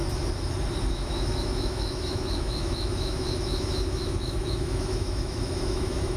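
A high, evenly repeated chirp, about four a second, starting about half a second in and stopping about four seconds later, over a steady background hum and hiss.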